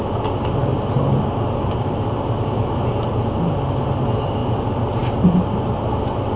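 Steady low background rumble. A few faint sharp clicks of computer keyboard keys being typed come over it in the first few seconds, with another click and a short low thump a little after five seconds.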